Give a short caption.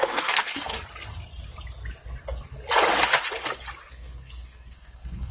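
Splashing in a shallow stream as handfuls of mud and water are scooped up by hand and flung aside.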